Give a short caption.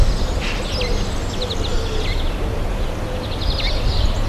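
Small birds chirping in short bursts over a low outdoor rumble.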